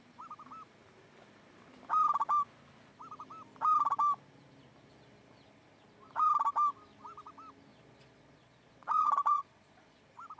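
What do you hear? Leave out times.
Zebra dove (perkutut) cooing.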